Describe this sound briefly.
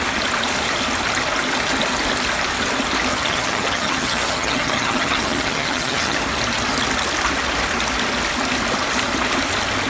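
A small woodland stream running steadily, a constant splashing and trickling of water over rocks.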